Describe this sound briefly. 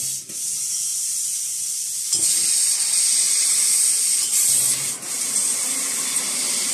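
ACCTEK fiber laser tube-cutting machine cutting 25 mm square steel tube.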